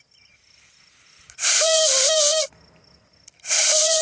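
Two loud blasts on a shofar (ram's horn), each about a second long: a steady horn tone under a lot of breath hiss. The first wavers and dips in pitch partway through; the second starts near the end and is held steady. The blasts mark the sighting of the new moon.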